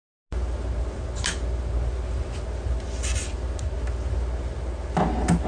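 A titanium flipper folding knife being handled on a wooden tabletop: a sharp metallic click about a second in, a brief scrape, faint ticks, then two clicks with a low knock near the end as it is set down.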